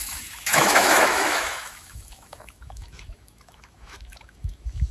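A hand-thrown cast net landing on the water, a broad splash that starts about a second in and dies away over about a second.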